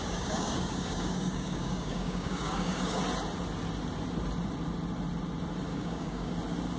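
Car engine running steadily with road and tyre noise, heard inside the cabin while driving along a street.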